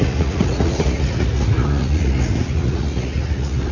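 Double-stack intermodal freight train's container-loaded well cars rolling past: a steady low rumble of steel wheels on rail, with scattered clacks as the wheels pass over the track.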